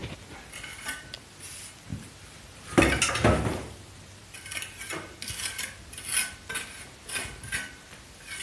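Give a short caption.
Metal pointing trowel scraping and clinking against mortar and stone while the joints of a stone wall are pointed, in short, irregular strokes.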